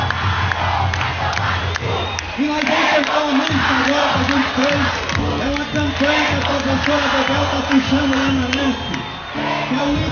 Av. Paulista - Bela Vista, São Paulo - SP, 01310-200, Brazil - 15M - Manifestação Pela Educação Pública - Livros Sim, Armas Não
Gravação da Manifestação 15M - Contra Cortes na Educação Pública Brasileira e contra a Reforma da Previdência. Gravação do orador dizendo Livros Sim Armas Não. Gravado com Zoom H4n - Mics internos - 120°
Reconding of 15M Public act against expense cut in education proposed by Jair Bolsonaro and against the Social Security Reform presented by Paulo Guedes. Recording of orator singing Yes Books, No Guns. Recorded on Zoom H4n - Internal Mics - 120º
May 2019